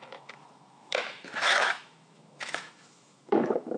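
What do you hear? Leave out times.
Scratchy strokes and light scrapes of a charcoal stick worked over a painting's gritty, joint-compound-textured paper, with scattered small clicks.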